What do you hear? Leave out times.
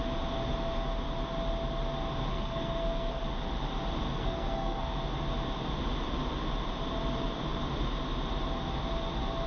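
Vertical wind tunnel running: a loud, steady rush of air blowing up through the flight chamber, with a constant whine from the tunnel's fans.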